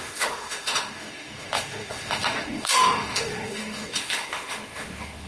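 Scattered metal clicks and taps from hands working the blade adjustment on the side of a paper creasing, perforating and cutting machine, with one sharp ringing metal clink about three seconds in.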